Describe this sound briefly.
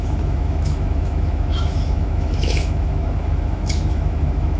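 A person eating bakso meatball soup up close: chewing and wet mouth sounds with several short sharp clicks spread through, over a steady low hum.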